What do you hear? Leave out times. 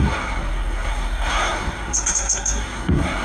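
One-arm 24 kg kettlebell jerks at a steady pace.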